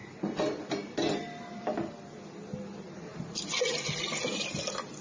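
A few short knocks, then water poured from a glass bowl into a pressure cooker over rice and dal, splashing for about two seconds near the end.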